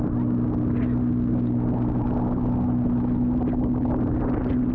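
Boat engine running steadily: a loud, constant drone that holds one pitch.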